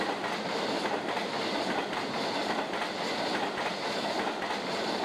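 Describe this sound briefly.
A long freight train of bogie box wagons rolling past close by: a steady rumble and clatter of wheels on the rails, with regular clicks as the wheels cross the rail joints.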